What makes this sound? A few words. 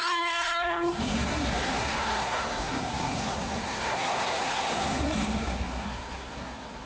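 train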